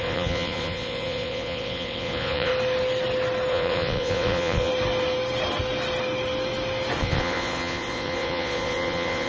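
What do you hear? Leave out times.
Vacuum cleaner with a crevice nozzle running over sofa upholstery.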